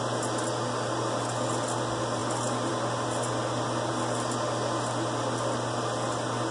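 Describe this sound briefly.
Steady low hum with an even hiss. Faint scraping of a vintage Sheffield straight razor shaving stubble on the upper lip comes through now and then.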